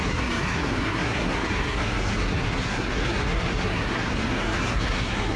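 Steady rushing wind noise on the microphone, even and without distinct events.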